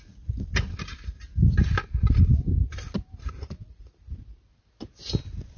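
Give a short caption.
Pickaxes striking and chopping into dry, stony earth, with clods and loose dirt scraping and falling. The blows come irregularly, in clusters, with a lull late on.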